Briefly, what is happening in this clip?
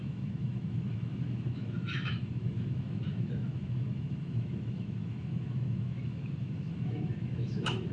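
Steady low room hum.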